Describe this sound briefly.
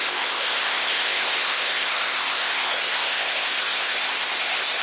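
Steam blowing off through a boiler's safety valve as a steady, very loud hiss. The valve has lifted under test pressure of 14.0 kgf/cm² on an ATA MP813 boiler and is venting straight to the atmosphere. It is heard through a video-call screen share.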